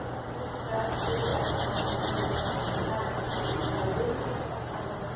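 Palms rubbing together in quick back-and-forth strokes, rolling a small piece of biscuit modelling clay into a roll. There are two spells of rubbing, one about a second in lasting a second or so, and a shorter one about three and a half seconds in.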